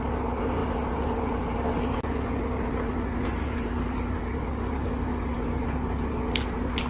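A person chewing a mouthful of instant noodles over a steady low background hum, with two small clicks near the end.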